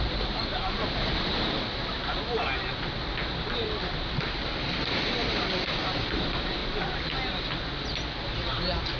橋仔村, Beigan Township - Small fishing village
Small port, Sound of the waves, tourists
馬祖列島 (Lienchiang), 福建省 (Fujian), Mainland - Taiwan Border, 13 October 2014